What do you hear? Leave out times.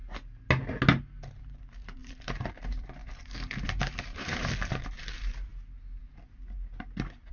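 A cardboard Funko blind box being torn open and the small bag inside crinkled as it is opened: several spells of tearing and crinkling, with scattered clicks and knocks of handling between them.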